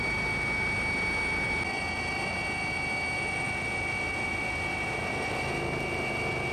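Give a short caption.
Aircraft engine noise heard from inside the aircraft, a steady drone with a constant high whine.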